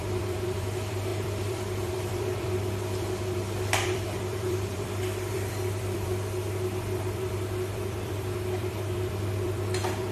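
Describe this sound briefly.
A steady low machine hum, like a fan or motor, runs under faint sizzling of puris deep-frying in hot oil. A slotted metal spoon makes a few light clicks against the kadai.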